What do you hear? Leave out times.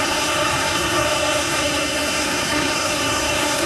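Hydraulic baler's electric motor and pump running with a steady hum.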